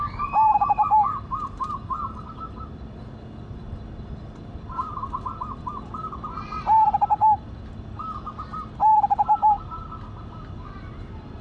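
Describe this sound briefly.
Zebra dove (perkutut) singing.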